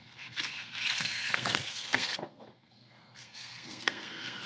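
Paper rustling as printed pages are handled and swapped, a noisy rustle with a few small clicks from about a second in, then fainter handling.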